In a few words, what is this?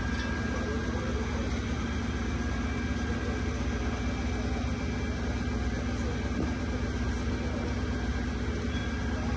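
fire truck engine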